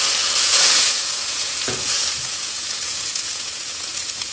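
Beef burger patties sizzling on a grill over flaring flames: a steady hiss with a couple of short crackling pops.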